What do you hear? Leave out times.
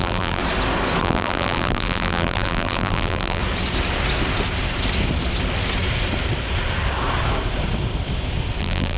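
Steady wind noise on the microphone over a low road and traffic rumble, from a camera moving along a city street.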